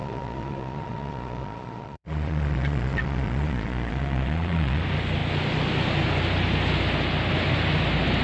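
Steady engine hum of a large fishing boat, with wind and water rushing. About two seconds in, the sound cuts out for an instant and comes back louder.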